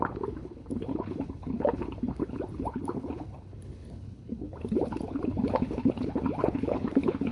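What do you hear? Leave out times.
Blowing through a straw into a cup of drink, bubbling and gurgling in three long stretches with brief pauses between.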